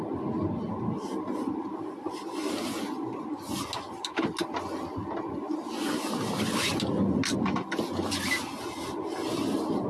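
Steady low hum inside a car with its engine running, with a few sharp clicks around the middle.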